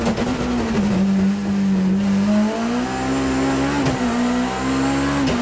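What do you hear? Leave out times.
BMW E30 M3's four-cylinder S14 engine at high revs, heard from inside the rally car's cabin, its pitch rising and falling again and again as the throttle is lifted and reapplied through the turns.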